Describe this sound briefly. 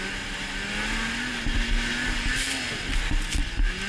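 Polaris snowmobile engine running under throttle, its pitch rising and falling with each change of throttle.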